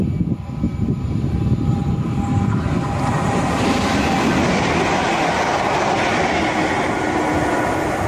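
London Midland Class 350 Desiro electric multiple unit passing through at speed: a steady electric whine as it approaches, then the rushing noise of its passing swells to its loudest about halfway through and fades near the end as it goes by.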